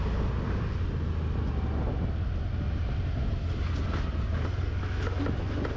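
Honda scooter's small engine running with road and wind noise while riding at low speed, a steady low hum; the sound eases off near the end as the scooter slows.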